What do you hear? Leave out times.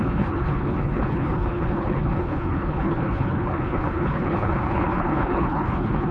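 Steady road noise of a car driving at highway speed, heard from inside the cabin: an even rush of tyre and engine noise that keeps up without a break.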